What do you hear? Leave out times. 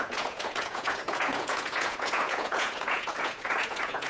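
Small audience of classmates clapping.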